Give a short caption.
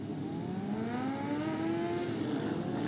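Motorcycle engines running, their pitch rising and falling.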